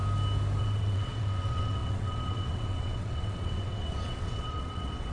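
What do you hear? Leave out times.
BYD electric garbage truck reversing: its reversing alarm beeps in a steady repeating pattern over a continuous low hum from the truck.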